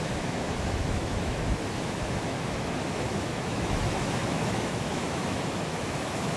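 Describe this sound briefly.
Rough sea: waves breaking and surf rushing in a steady, dense wash of sound, with gusts of wind on the microphone rising and falling underneath.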